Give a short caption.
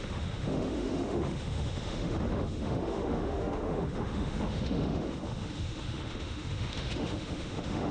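Strong wind buffeting the microphone.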